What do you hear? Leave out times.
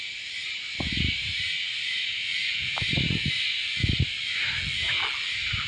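Steady, high-pitched insect chorus in dense vegetation.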